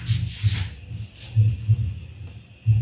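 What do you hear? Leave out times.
A small hand tool scraping and clicking on a TV panel's circuit board in short, uneven strokes while cutting away a shorted track.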